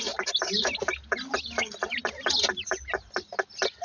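Grey francolin chicks feeding and calling, a rapid, irregular run of short sharp clucks and pecks, several a second, with a few brief chirps.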